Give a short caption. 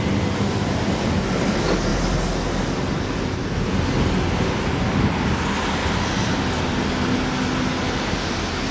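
Crawler excavator at work, its diesel engine running steadily under load as it digs and swings, with the engine note rising and falling.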